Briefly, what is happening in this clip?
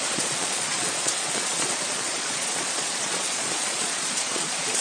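Steady rain falling, with many single drops ticking close by.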